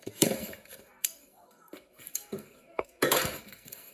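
Scissors cutting through packing tape along the seam of a cardboard box, a few sharp snips and scrapes, then the cardboard flaps pulled open with a loud rustle about three seconds in.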